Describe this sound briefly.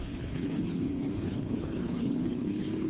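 Sherco 300 enduro motorcycle engine running hard.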